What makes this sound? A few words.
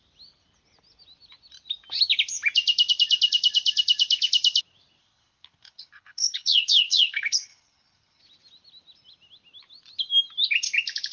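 bird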